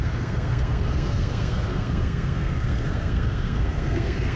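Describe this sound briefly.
Busy city street at night: a steady wash of passing traffic with faint voices in the background.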